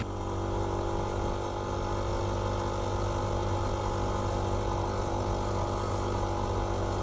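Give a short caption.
Mini bike's Predator-based single-cylinder four-stroke engine running flat out at its top speed, pretty much maxed out on its low 6.25 gearing. It holds a steady high drone with wind rushing over the microphone.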